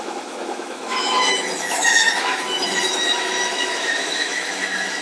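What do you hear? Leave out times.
Band saw cutting a thick oak tabletop along a curve.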